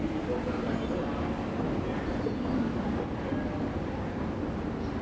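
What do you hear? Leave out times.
Escalator running, a steady mechanical rumble with a low hum, voices murmuring in the background.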